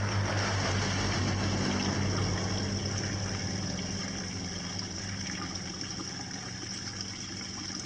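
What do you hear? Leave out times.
Water running and trickling steadily over a low, steady hum.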